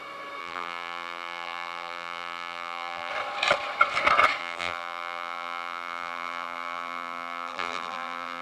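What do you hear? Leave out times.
Potato harvester running, with its conveyor and drive giving a steady whine.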